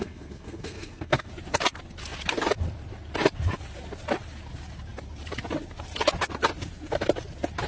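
Metal pot lids, pans and a skimmer clattering and clinking against each other and the stainless steel sink while dishes are washed by hand, with sponge scrubbing between the knocks. The knocks come irregularly, a few of them sharp and loud.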